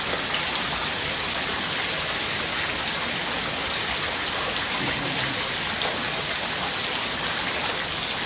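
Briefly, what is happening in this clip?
Steady rain falling on wet concrete and puddles: an even hiss of spattering drops.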